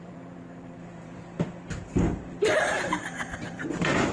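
A cardboard box tumbling down a wooden staircase: a few knocks, then bursts of bumping and scraping about two and a half seconds in and again near the end.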